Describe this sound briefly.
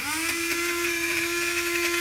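Hand-held immersion blender pureeing cooked tomatoes and onions in a pot.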